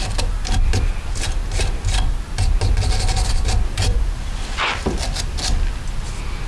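Bronze brush scrubbing the grease-gummed extractor groove at the breech of a Lakefield Savage 64B .22 rifle: quick, uneven back-and-forth strokes of bristles on steel, with one louder, longer scrape about four and a half seconds in.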